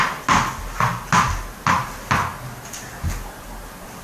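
Tennis ball bouncing on a hard marble floor, about two bounces a second, each fainter than the last, dying away a little after three seconds in.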